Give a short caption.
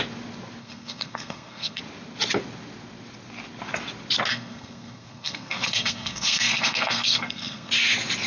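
Paper pages of a thick anthology being leafed through and handled.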